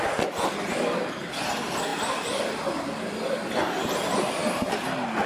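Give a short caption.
Radio-controlled monster trucks racing on a concrete floor: electric motors whining, rising and falling in pitch, over the noise of the tyres, with a few sharp knocks and people talking in the background.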